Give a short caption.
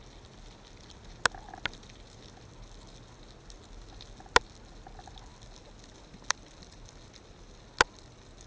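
Underwater sound through a camera housing mounted on a speargun.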